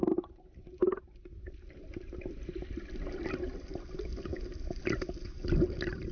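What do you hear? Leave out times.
Muffled underwater noise picked up by a submerged action camera.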